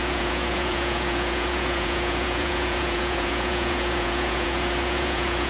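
Peugeot 208's electric radiator cooling fan running steadily, a constant rushing hiss with a steady hum, over the running 1.2 three-cylinder engine. The fan has been forced on because the engine management has dropped into default mode.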